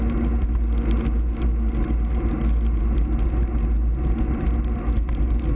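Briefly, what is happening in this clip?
Wind rushing and buffeting over the microphone of a mountain bike descending a paved road at speed, with a steady tyre hum that slowly rises and falls in pitch.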